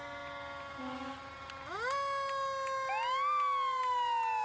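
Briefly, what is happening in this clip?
Several fire truck sirens wailing together and overlapping.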